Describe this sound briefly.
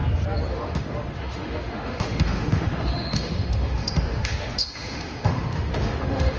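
Volleyballs being hit and bouncing on a hardwood gym floor, sharp smacks scattered irregularly through a volleyball hitting drill, with sneakers squeaking. The sounds echo in a large gym, over a continuous murmur of voices.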